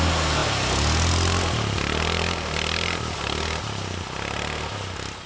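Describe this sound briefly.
A quad bike's engine revs up and down as it is driven through a deep mud hole.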